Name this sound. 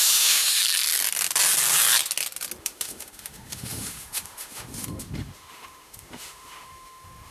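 packing tape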